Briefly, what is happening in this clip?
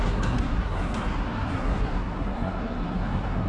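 City street traffic.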